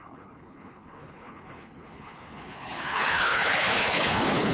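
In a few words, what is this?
airplane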